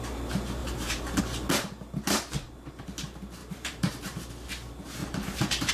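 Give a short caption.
A cat's paws knocking and scratching at a plastic food jar and its plastic lid: scattered taps.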